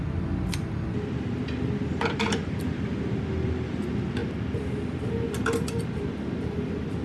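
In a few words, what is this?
scissors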